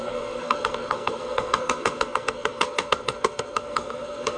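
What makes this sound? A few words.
clicks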